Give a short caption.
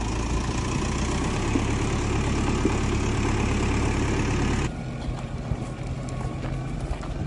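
Tractor engine running, heard in several abruptly cut segments.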